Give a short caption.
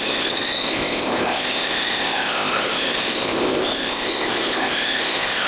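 Toy-grade 1/8-scale electric RC rally car driving fast on a marble floor: its motor and gears whine, the pitch rising and falling with the throttle.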